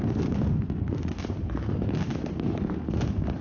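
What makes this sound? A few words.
fireworks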